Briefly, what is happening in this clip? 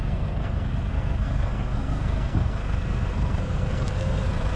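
Steady low rumble of a running vehicle, engine and motion noise without a break.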